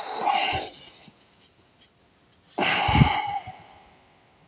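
A man breathing audibly twice, close to the microphone: once at the start and again about three seconds in, each breath under a second long.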